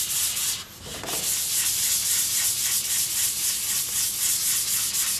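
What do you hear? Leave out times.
Hand sanding of a car body panel with P320 sandpaper on a sanding pad: rapid, scratchy back-and-forth strokes.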